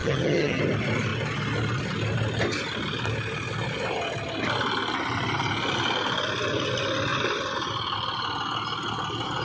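John Deere tractor's diesel engine running as it pulls a loaded trailer of soil, with the engine note changing about four and a half seconds in.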